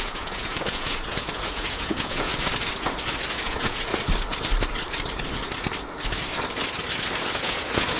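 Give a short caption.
Ground firework fountains burning: a continuous loud hiss of spraying sparks, dense with crackles and small pops, with no real gap.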